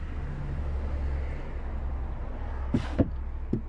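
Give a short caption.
A Honda Civic hatchback's tailgate being closed: a few light clicks and knocks.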